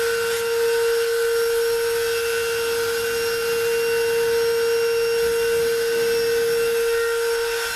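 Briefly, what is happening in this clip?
A vacuum cleaner motor, reused as a homemade blower, running with a steady high whine as it blows sawdust.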